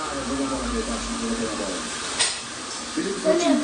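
Indistinct voices speaking, with a single sharp click a little over two seconds in.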